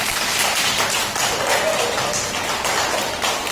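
A group of young children clapping their hands, many uneven claps overlapping in a steady spatter.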